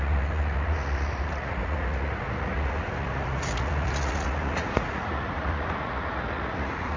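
Steady roar of road traffic with a low rumble, and a single sharp click about four and a half seconds in.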